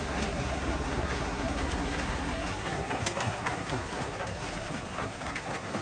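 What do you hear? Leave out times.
Small stone jaw crusher running, its jaw clattering in a rapid, even rhythm as hand-fed rock is crushed.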